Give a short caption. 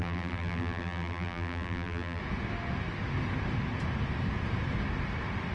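Passenger coach running at speed: steady rumble of the wheels and running gear on the track, heard from inside the coach corridor.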